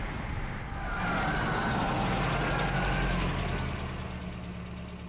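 Box delivery truck's engine running after the impact: a rumble that swells about two seconds in and then fades, with a steady low engine tone underneath. A single sharp click near the end.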